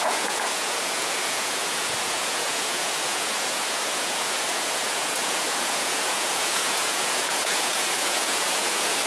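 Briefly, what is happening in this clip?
Steady hiss of wind through the leaves of the forest trees.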